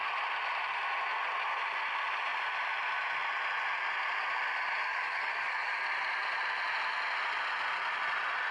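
Model railcar's sound decoder playing a Poyaud diesel engine sound through its small onboard speaker, running steadily with a rattling clatter as the model rolls along the track. There is almost no bass.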